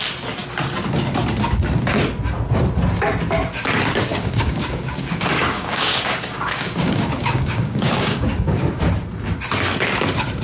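Small dog barking and whining in repeated bursts.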